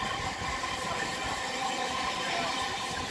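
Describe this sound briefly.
Steady running noise of a vintage steam-hauled passenger train heard from aboard a moving carriage: wheels on the rails and the carriage rumbling.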